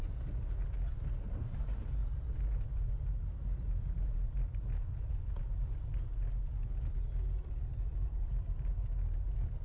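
Wind buffeting the microphone while riding a bicycle: a loud, steady, low-pitched noise with no breaks.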